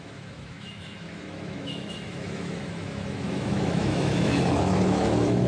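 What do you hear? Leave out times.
A motor vehicle passing close by.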